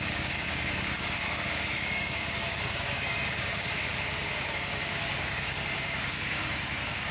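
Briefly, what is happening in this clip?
Diesel-driven band sawmill running steadily while its band blade cuts lengthwise through a squared log. The engine's tone sits under a constant high hiss from the cut.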